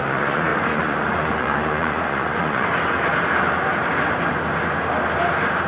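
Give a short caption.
Outdoor waterfront ambience, a steady noisy hiss with indistinct background voices. It changes abruptly several times.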